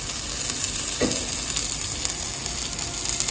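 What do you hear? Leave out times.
Egg and tomato omelette frying in an uncovered nonstick pan, sizzling steadily.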